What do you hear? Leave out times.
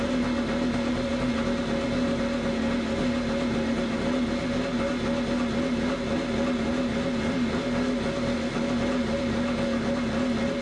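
Two-stroke twin engine of a 1987 Kawasaki X2 jet ski running out of the water on a flush hose.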